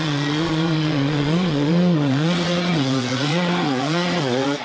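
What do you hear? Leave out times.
Enduro dirt bike engine revving under load on a rocky climb, its pitch rising and dipping with repeated throttle bursts.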